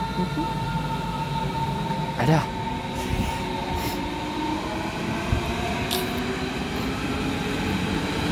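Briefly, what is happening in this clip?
Electric train pulling away: a whine of several tones that climbs in pitch, holds.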